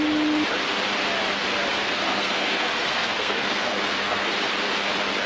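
Challenger II ultralight's engine, propeller and airflow noise heard from the open cockpit in cruise, a steady loud rush. A steady hum drops abruptly to a lower, fainter pitch about half a second in. The engine is running hot, with head temperatures up around 450 and 400, which the crew suspect comes from the cooling-fan belt.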